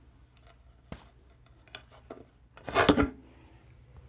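Scattered plastic clicks and scraping from a ceiling smoke alarm being handled as its 9-volt battery is pried out, with a louder scrape and rustle about three seconds in.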